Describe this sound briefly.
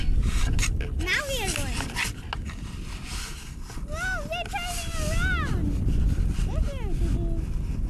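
Wind rumbling on the microphone of a camera strapped to a paraglider harness, with knocks and rustling of the harness and camera.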